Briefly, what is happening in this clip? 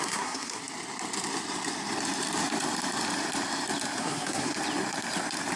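Battery-powered ride-on toy Jeep driving on asphalt: its hard plastic wheels rumble on the rough surface along with its electric drive motors, the noise swelling and easing as it goes.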